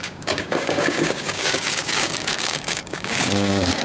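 Clear plastic accessory bags crinkling irregularly as they are handled and unwrapped. Near the end a man gives a short low hum.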